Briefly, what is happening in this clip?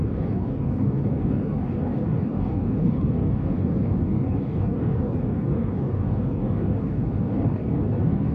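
Airbus A320 cabin noise during descent on approach: the steady rush of the engines and airflow heard through the fuselage from a seat over the wing.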